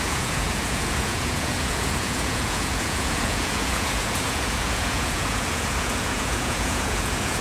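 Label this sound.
rain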